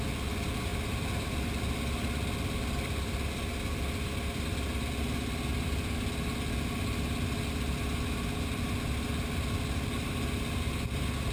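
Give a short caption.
An-2 biplane's nine-cylinder radial engine droning steadily, heard from inside the cabin, with air rushing past the open jump door.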